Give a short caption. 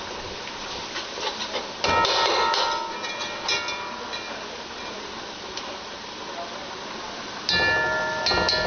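A spoon scraping and knocking against a large metal pan as a curry is stirred, each knock leaving a short ring from the pan, over the sizzle of the curry cooking.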